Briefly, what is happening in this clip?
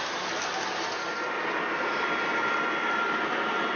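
Three-rail O-gauge model train running along the track: a steady rolling rattle of wheels on rails.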